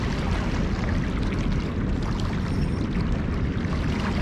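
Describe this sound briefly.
Steady rush of river water flowing past a rocky bank.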